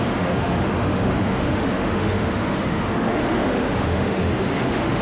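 Freight cars of a Union Pacific manifest train rolling past: a steady, even rumble of wheels on rail with no horn or distinct clanks.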